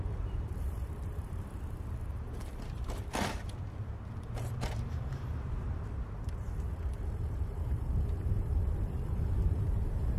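Steady low rumble of wind and tyre noise from a bicycle ride. A sharp knock comes about three seconds in, followed by two fainter clicks a second or so later.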